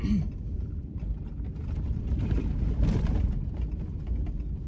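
Truck driving at low speed: a steady low engine and road rumble, with a brief rush of noise about three seconds in.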